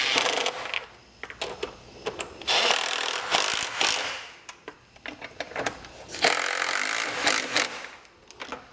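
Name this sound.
power ratchet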